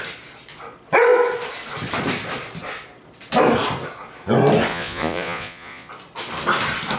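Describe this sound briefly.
Two dogs playing on a hardwood floor: a long stretch of rough, noisy scuffling.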